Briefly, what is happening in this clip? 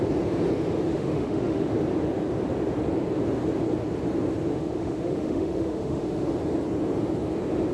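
Steady, unbroken roar of surf breaking on a sandy beach.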